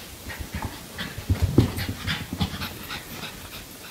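Small puppy panting in short, quick breaths while play-wrestling, loudest around the middle.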